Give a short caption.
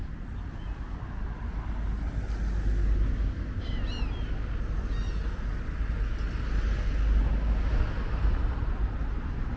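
Outdoor street ambience.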